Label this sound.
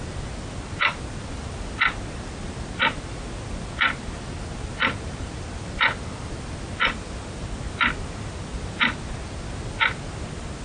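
clock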